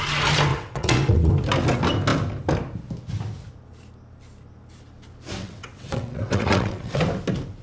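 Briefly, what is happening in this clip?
Scraping, knocking and clattering from a wooden bread peel and a deck oven during loading, in three long stretches over a steady low hum.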